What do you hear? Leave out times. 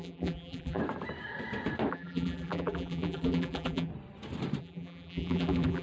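Scattered knocks and taps from paint-roller work on a corrugated metal roof.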